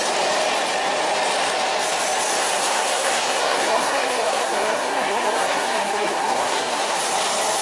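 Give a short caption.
Container flat wagons of a freight train rolling past at speed close by: a loud, steady noise of steel wheels running on the rails that doesn't let up.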